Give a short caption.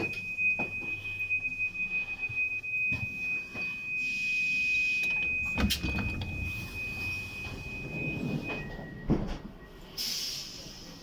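Automatic sliding doors of a passenger train's inter-car passage opening and closing.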